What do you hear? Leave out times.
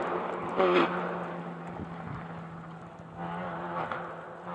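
Citroen C2 VTS rally car's 1.6-litre four-cylinder engine under hard acceleration.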